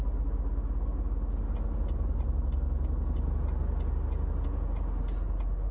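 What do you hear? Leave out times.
Semi truck's diesel engine and road noise heard inside the cab while driving, a steady low rumble.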